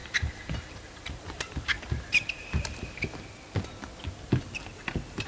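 Badminton rally: sharp clicks of rackets striking the shuttlecock, thuds of footfalls and short squeaks of shoes on the court mat, with the loudest squeak about two seconds in.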